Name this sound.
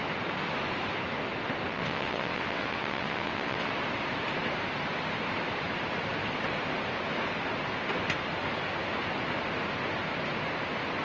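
rain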